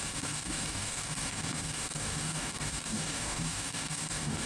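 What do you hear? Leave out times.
Wood fire of split birch logs burning in a fireplace, crackling with frequent sharp, irregular pops over a steady hiss.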